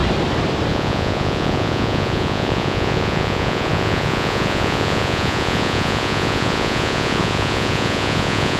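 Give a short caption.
Waterfall.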